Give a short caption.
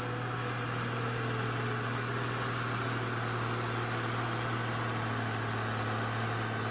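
Case IH 956 XL tractor's six-cylinder diesel engine running steadily while pulling a trailer across a soft field, its note shifting slightly a few times.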